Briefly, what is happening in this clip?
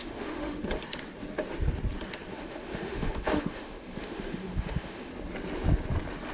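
Mountain bike rolling downhill on a dirt and loose-gravel track.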